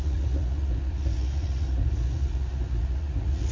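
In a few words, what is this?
microwave oven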